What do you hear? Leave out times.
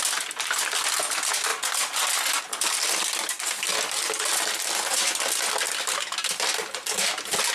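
Aluminium foil crinkling and crackling continuously as hands lift and fold it to roll up a sheet of ground beef.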